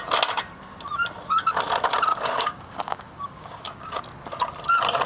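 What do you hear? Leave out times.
A large toy metal dump truck is pushed along concrete, its wheels rolling and grinding in several spurts with short pauses.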